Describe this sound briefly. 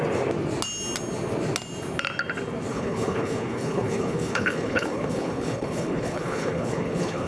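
A steady rushing shop noise with a few sharp metallic clinks of steel and tongs.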